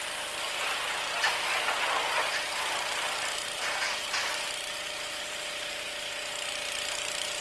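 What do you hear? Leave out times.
Wind buffeting the microphone in gusts over a steady machine hum.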